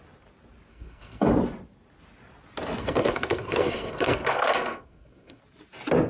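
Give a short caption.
Cardboard box and clear plastic blister tray being handled.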